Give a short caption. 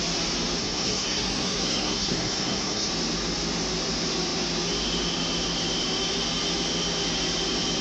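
Loud, steady machinery noise with a constant hum, from the equipment of a pipeline welding station.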